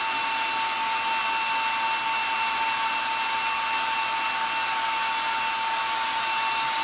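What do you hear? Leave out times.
Handheld hair dryer blowing steadily, its fan motor giving a steady whine over the rush of air, while heat-setting freshly airbrushed paint on a crankbait lure.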